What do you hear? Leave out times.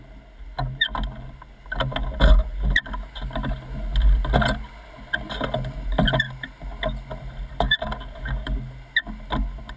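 River rapids rushing and splashing around an inflatable oar raft as it is rowed, with frequent sharp knocks from the oars and frame.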